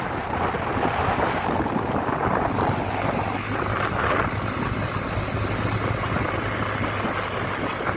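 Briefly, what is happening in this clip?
Wind rushing over the microphone and road noise from a motorcycle on the move.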